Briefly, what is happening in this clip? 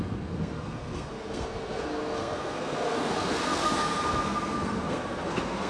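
A Class 175 diesel multiple unit running past close by along the platform, with a steady whine over the train's running noise.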